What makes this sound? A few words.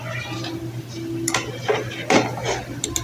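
computer mouse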